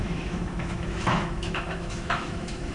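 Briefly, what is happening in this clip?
A few light knocks and clicks, as of parts being handled, over a steady low workshop hum.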